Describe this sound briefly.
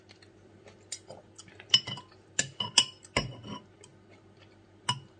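Metal spoon and fork clinking and scraping against a ceramic soup tureen, about eight sharp separate clinks, some with a short ringing tone.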